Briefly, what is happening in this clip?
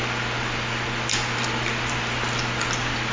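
Close-miked chewing of a leafy vegetable salad, soft wet mouth sounds with scattered small ticks and a few sharper clicks.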